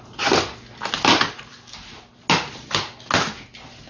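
Packing tape on a cardboard box being slit with a utility knife and the flaps pulled open: about six short, scratchy tearing strokes.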